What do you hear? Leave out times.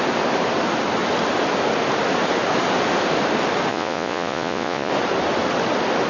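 Fast, shallow river rushing over a rocky riffle: a loud, steady rush of water.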